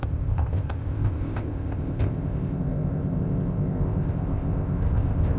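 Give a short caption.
Cab interior of a Chevy Avalanche with its 5.3-litre V8 running as the truck drives through a tight right turn.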